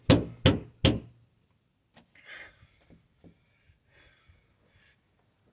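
Four quick hammer blows, about a third of a second apart, nailing insulation board overhead to the underside of a cabin floor.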